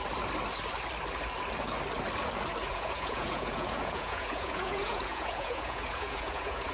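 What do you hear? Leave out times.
Shallow creek water trickling over rocks, a steady gentle rush.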